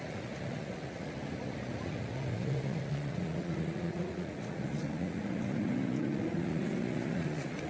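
A motor engine running, its pitch rising and falling over several seconds, over a steady wash of surf noise.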